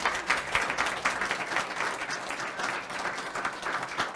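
Audience applauding: many hands clapping at once, starting suddenly and holding steady.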